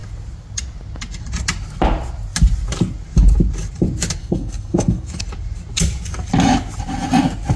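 Screwdriver working the terminal screws of a 220 V dryer outlet to free its wires: scattered small metal clicks and knocks, the sharpest about three seconds in.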